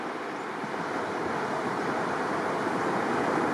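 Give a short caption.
Surf breaking along a sandy beach.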